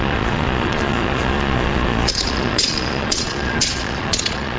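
Hammer striking vice grips clamped onto a driven copper grounding rod to work the rod back out of the ground: sharp metallic blows about two a second, starting about halfway through.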